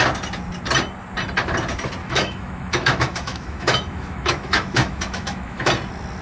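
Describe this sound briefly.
Flatbed trailer strap winches being cranked tight with a winch bar.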